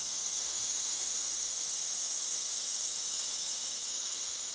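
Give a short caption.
Handheld 1000 W fiber laser welder running an argon-shielded fillet weld on sheet metal with filler wire fed in, giving a steady, high hiss that starts and stops abruptly with the trigger.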